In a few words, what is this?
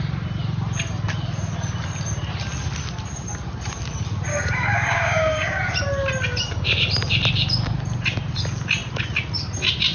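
rooster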